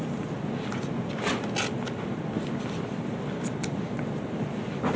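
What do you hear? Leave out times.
Trading cards being handled with gloved hands, giving soft crinkling and light clicks.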